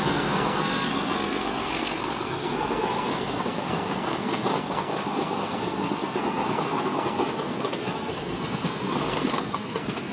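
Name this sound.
train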